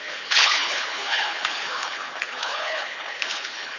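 Ice hockey rink sounds: a sudden loud burst of noise about half a second in, several sharp clicks on the ice, and indistinct voices calling out.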